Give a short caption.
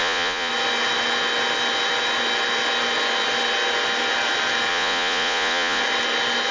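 Milling machine running steadily with an end mill cutting into a metal workpiece: a continuous machine hum made of several fixed tones over a noisy hiss, whose mix shifts a few times.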